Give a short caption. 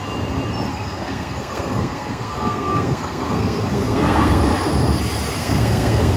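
City tram running along street rails close by.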